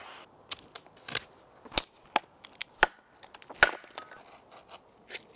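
A knife blade slicing through paper with a short hiss, then a run of sharp, irregular cracks and knocks, the loudest about three and a half seconds in.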